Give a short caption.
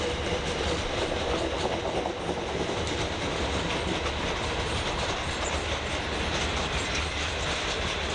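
Loaded grain hopper wagons of a freight train rolling past, a steady noise of wheels running on the rails.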